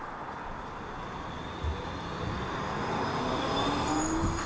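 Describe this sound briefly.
Tram standing at a stop with a steady electrical hum.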